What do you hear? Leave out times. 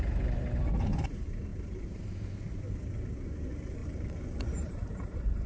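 Safari vehicle engine idling with a steady low hum.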